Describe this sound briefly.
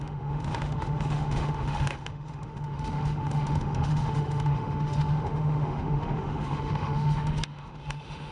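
Riding noise of a bicycle heard from a handlebar-mounted camera: tyres rolling on pavement and wind rush, with a steady low hum underneath. The rush drops briefly a few times.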